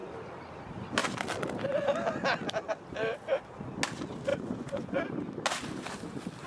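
A stick striking a hanging papier-mâché piñata: sharp whacks about a second in, about four seconds in and near the end.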